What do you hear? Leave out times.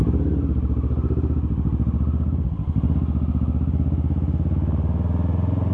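Kawasaki ER-6n's 649 cc parallel-twin engine running as the bike is ridden along at low speed.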